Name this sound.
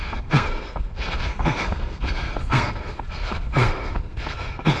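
running footsteps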